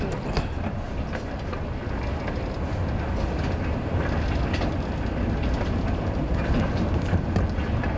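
Airport baggage carousel running: a steady low rumble from its sliding metal plates, with frequent light clicks and knocks as luggage rides around.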